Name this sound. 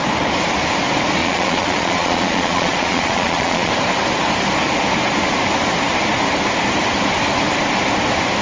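stream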